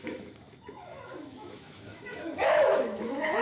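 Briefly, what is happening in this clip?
Beagle puppies eating kibble from plastic bowls: quick, repeated chewing and bowl noises.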